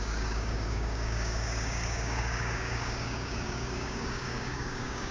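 Steady engine rumble and road noise heard inside the cabin of a moving vehicle: a deep, even low rumble under a broad hiss of tyres on the road.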